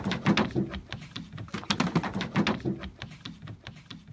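A booted working cocker spaniel jumping up onto a car and scrabbling over its roof and windscreen: a quick run of thumps, knocks and scrapes of paws on the bodywork, busiest in the first three seconds and thinning out towards the end.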